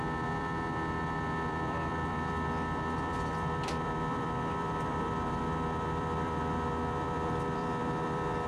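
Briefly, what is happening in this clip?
IAE V2500 turbofan on an Airbus A320, heard from inside the cabin at climb power: a steady roar with the buzzsaw drone of many held tones from the fan.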